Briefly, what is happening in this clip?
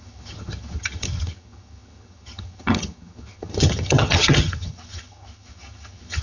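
Kittens scuffling in and against a cardboard box house: irregular clusters of thumps and knocks as paws swat and bodies bump the cardboard and the floor mat, with quiet gaps between bouts.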